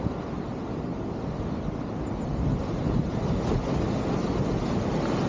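Wind buffeting the microphone over the steady wash of sea surf against a breakwater: a continuous low rumbling noise with no distinct events.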